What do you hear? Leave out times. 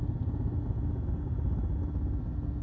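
Steady low drone of an aircraft's engine, heard from on board.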